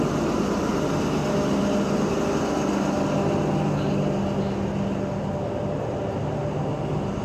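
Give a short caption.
Class 43 HST power car's diesel engine working as the Midland Pullman train pulls away from the platform. Its steady drone slowly fades while the coaches roll past.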